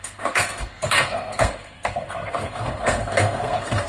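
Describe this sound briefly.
Spellbinders Platinum 6 manual die-cutting machine being hand-cranked, feeding an acrylic plate sandwich with a die through its rollers.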